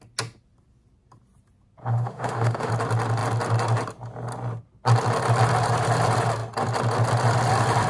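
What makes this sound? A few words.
sewing machine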